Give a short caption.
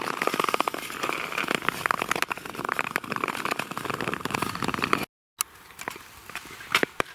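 Ice skate blades scraping and crackling over rough natural ice, a continuous dense rasp of tiny clicks.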